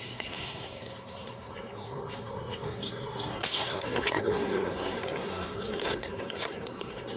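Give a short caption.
A steady high-pitched insect drone, with handling rustles and a few sharp clicks.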